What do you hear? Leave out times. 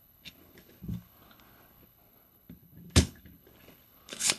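Spring-loaded vacuum solder removal tool (solder sucker) fired on a circuit board joint.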